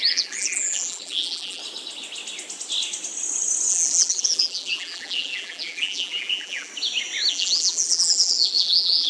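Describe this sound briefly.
Songbirds chirping and singing.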